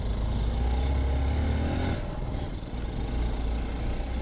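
Hero XPulse 200 4V single-cylinder motorcycle engine running through a loud Norifumi aftermarket exhaust: a steady low drone, with the engine note climbing briefly about two seconds in.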